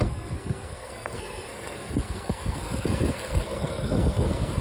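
2017 Honda Ridgeline's 3.5-litre V6 idling, run to circulate freshly filled distilled water through the cooling system during a coolant flush.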